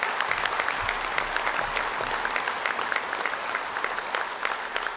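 Audience applauding, a dense steady clatter of many hands that begins to thin out near the end.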